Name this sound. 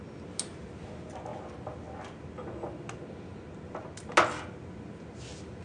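handling clatter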